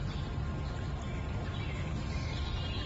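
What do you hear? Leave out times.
Forest stream flowing steadily, with birds chirping in a few short spells over the water.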